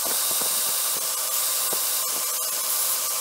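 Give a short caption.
Belt grinder running with a steady hiss, a faint steady hum under it, while a knife handle scale is ground flat against the abrasive belt.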